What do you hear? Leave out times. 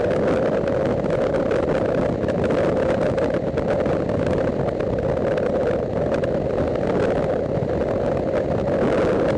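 Suzuki GS500E parallel-twin engine running at road speed, heard together with the rush of wind over the bike-mounted camera's microphone.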